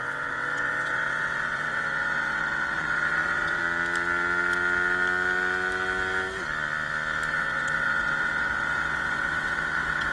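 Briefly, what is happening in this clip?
Yamaha Y15ZR's 150 cc single-cylinder four-stroke engine at full throttle.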